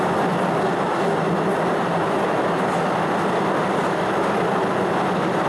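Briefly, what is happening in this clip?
Postojna Cave tourist train running along its track, heard from a seat in an open car: a steady running noise of wheels on rails.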